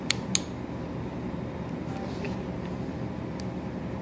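Two sharp clicks about a quarter-second apart near the start as the switch of a handheld SeaQuest DSV V-PAL prop is worked to turn its light on, then a low steady room hum with one faint tick later on.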